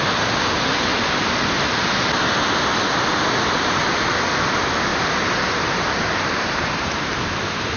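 Steady rush of running or falling water, an even hiss with no rhythm that cuts off abruptly near the end.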